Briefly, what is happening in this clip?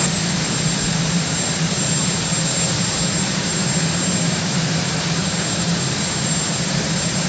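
Marine One, a Sikorsky VH-3D Sea King helicopter, with its turbine engines running. It makes a loud, steady rush of engine noise with a low hum beneath it.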